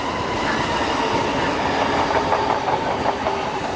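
E233-series electric commuter train rolling in past the platform, its wheels clattering over rail joints, with the clatter thickest from about two to three and a half seconds in, under a steady high tone.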